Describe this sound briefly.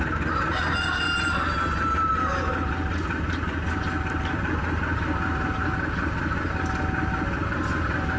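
A CC203 diesel-electric locomotive's engine runs with a steady low drone as it hauls a passenger train slowly out of the station.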